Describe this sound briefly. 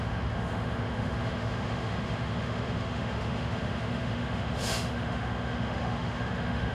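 Fire engines idling with a steady low drone and hum.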